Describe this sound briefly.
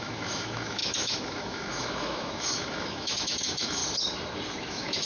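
High-pitched chirping trills from small wild animals, coming in short repeated bursts with pauses between.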